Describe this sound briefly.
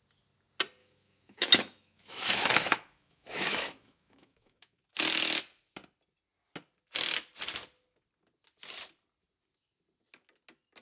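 Clanks, scrapes and rattles of hand tools and metal parts as the wire brush wheel and arbor hardware are worked off the shaft of a 1930s Sioux bench grinder.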